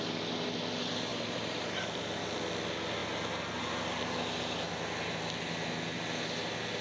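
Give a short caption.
Quadcopter on 8-inch propellers and a 4S battery, its motors and props making a steady multi-tone hum.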